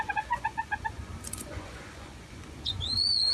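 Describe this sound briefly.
Java sparrow calling.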